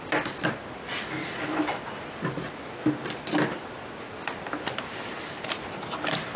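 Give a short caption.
Irregular small clicks and light taps of hands working inside an opened VIZIO CT15 laptop: plastic and metal parts being handled and unclipped.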